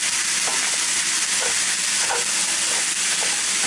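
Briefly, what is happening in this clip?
Ground beef and cooked rice sizzling in a hot cast-iron skillet while a wooden spoon stirs through them, with a few short scrapes against the pan.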